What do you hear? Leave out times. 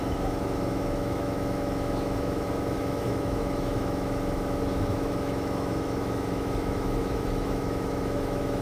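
A steady mechanical hum of a running motor, even throughout.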